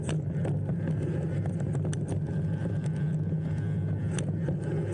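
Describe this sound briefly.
Steady vehicle running noise, a low drone that holds even throughout, with frequent small rattles and clicks.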